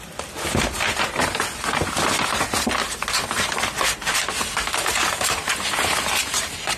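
Paper crinkling and rustling as a cat paws and pushes through loose sheets of white paper, a quick uneven run of crackles that thins out near the end.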